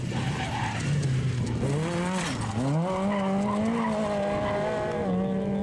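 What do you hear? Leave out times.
Rally car engine revving hard as the car slides through a gravel corner and pulls away.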